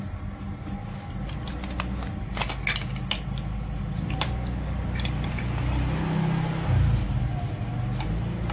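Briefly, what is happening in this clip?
Plastic building-block marble run pieces clicking and clattering as they are handled and pressed onto the base plate.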